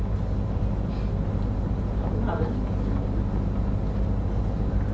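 A steady low hum with no change in pitch, broken twice by brief faint voice sounds.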